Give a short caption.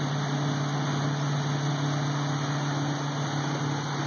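Motorboat engine running steadily at cruising speed, a constant low drone, over the rushing of the boat's churning wake.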